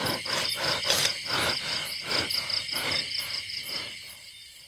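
Crickets chirping steadily in a night chorus, with faint irregular lower sounds beneath that die away about four seconds in.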